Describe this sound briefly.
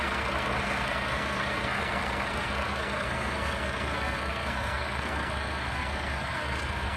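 A heavy vehicle's engine running steadily.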